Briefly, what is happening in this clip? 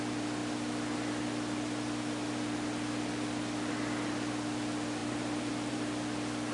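Steady hiss with a low, even electrical hum: room tone with no distinct events.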